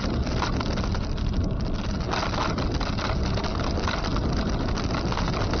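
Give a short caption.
Wind buffeting the microphone of a camera moving along with a rider: a loud, steady rumble, broken by a few brief knocks.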